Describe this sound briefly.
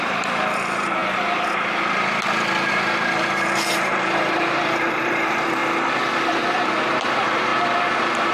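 Steady open-air ambience with a low hum, broken by a few sharp knocks of baseball practice.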